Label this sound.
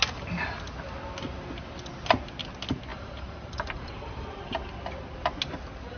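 hand tools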